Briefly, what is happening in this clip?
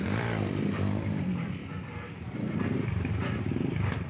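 Motorcycle engine revving, its pitch rising and falling several times as the rider works the throttle for a wheelie.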